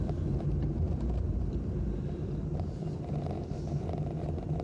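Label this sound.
car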